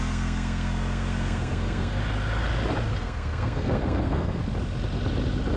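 Motorcycle engine running on the move, a steady low hum at first. From about two seconds in, wind noise buffeting the microphone grows over it.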